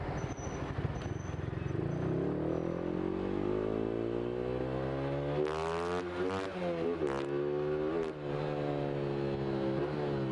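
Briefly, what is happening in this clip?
Yamaha Exciter 135 four-speed automatic-clutch motorcycle, its single-cylinder engine built with a 62 mm BRT cylinder kit, being ridden hard.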